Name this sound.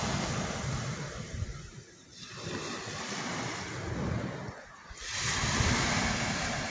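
waves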